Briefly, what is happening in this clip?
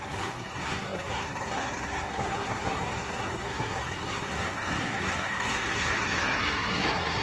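Sonalika DI 47 RX Mahabali tractor's diesel engine running as the tractor is driven about.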